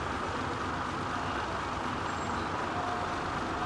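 Steady running of a heavy vehicle's engine, a low, even rumble with no change in pace.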